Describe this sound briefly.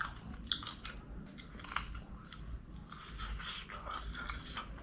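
Close-miked eating of chicken kottu roti by hand.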